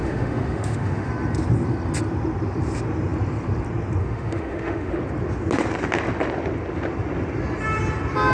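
Steady low rumble of distant road traffic, with a few sharp clicks midway and a brief high tone near the end.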